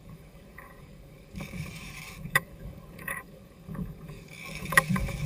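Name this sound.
boat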